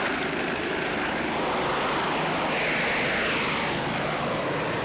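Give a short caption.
Rescue helicopter hovering low overhead.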